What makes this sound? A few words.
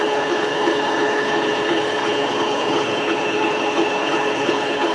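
milling machine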